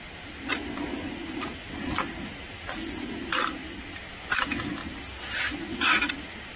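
About half a dozen faint, sharp taps and clicks, spread unevenly, as small rubber letter stamps are handled and pressed onto a sketchbook page. The loudest two come about three and a half and four and a half seconds in.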